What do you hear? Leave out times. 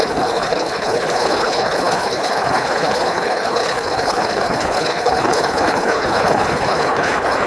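Road racing bicycle riding at speed in a pack: a steady rush of air and tyre noise picked up by a handlebar camera.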